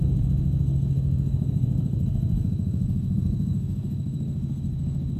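Helicopter in flight heard from inside the cabin: the engine and rotor make a steady low drone with a rapid rotor beat.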